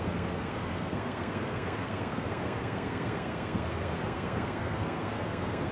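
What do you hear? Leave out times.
Steady rushing noise of surf and wind, even throughout with no distinct events.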